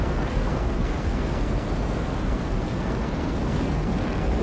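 Space Shuttle launch: the main engines and solid rocket boosters firing at liftoff, a loud, steady rumble heaviest in the low end.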